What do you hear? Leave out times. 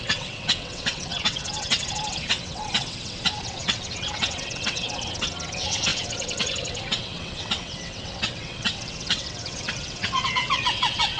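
King rail calling, out of sight in the marsh.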